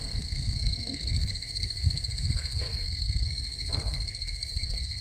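Steady chorus of night insects, a high, finely pulsing trill that never stops, over a continuous low rumble, with a few faint clicks.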